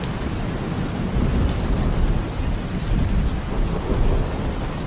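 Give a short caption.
Heavy rain falling steadily, with thunder.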